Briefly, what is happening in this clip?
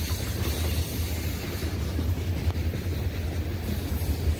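Freight train's covered hoppers and tank cars rolling past close by: a steady rumble and clatter of steel wheels on the rails.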